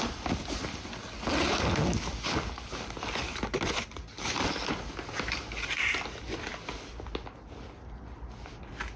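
Rustling and handling of a fabric bag and the packaged items being pulled out of it, with scattered light clicks and one sharp tap about three and a half seconds in; the handling grows quieter near the end.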